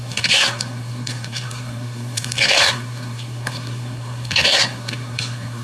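Kitchen knife cutting through the tails of cooked shrimp onto a wooden cutting board: a short crunch about every two seconds as each tail is sliced off.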